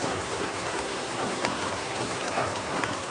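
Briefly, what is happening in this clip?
Steady rain patter: an even hiss with many small drops ticking throughout.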